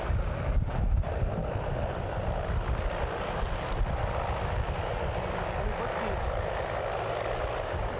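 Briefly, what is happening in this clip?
Mi-171Sh twin-turbine military transport helicopter in flight: continuous rotor beat and turbine noise.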